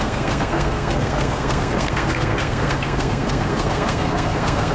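Heavy dump truck's diesel engine running with a steady low drone, under a rapid, irregular clatter of rattling.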